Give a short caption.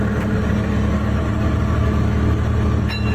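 A fishing boat's engine running with a steady low drone.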